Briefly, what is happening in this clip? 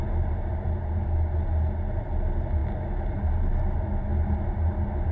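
Car driving at a steady speed heard from inside the cabin: a steady low rumble of engine and road noise.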